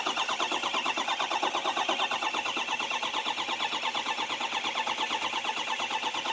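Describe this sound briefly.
Ford 6.0 Power Stroke V8 turbodiesel turning over on its starter.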